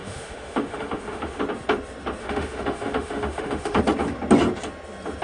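Irregular metal clicks and rattles of a drill chuck and small drill bit being handled and fitted together, with one louder click about two-thirds of the way through.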